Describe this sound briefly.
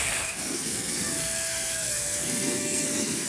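Water running from a low foot-washing tap and splashing onto feet and a metal drain grate: a steady hiss.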